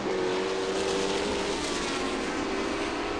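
Formula 5000 racing cars' V8 engines running at high revs out on the circuit, a steady, slightly wavering engine note.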